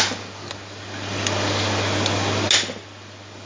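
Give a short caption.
Sharp metallic clicks and knocks from a stainless steel canister filter as its lid and hose fittings are pressed and fitted into place.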